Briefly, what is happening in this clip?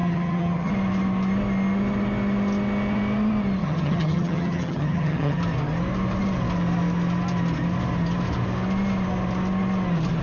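Rally car engine at high revs, heard from inside the cockpit, held at a near-constant pitch.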